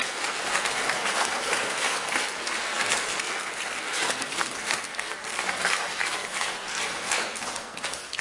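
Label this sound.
audience applause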